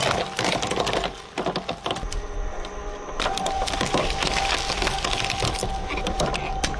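Shredder crunching up a Minion toy: a dense crackle of snapping and splintering pieces that thins out briefly about one and a half seconds in. Sharp cracks follow, and a steady whine comes in about halfway.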